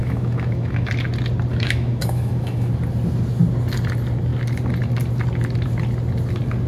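Shredded cheese sprinkled by hand over a layer of tortilla chips in a pan: a light, scattered patter and crackle of shreds landing and chips shifting, over a steady low hum.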